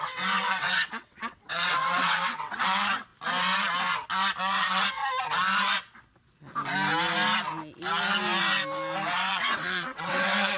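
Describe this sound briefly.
A flock of white domestic ducks quacking loudly and nonstop, many calls overlapping.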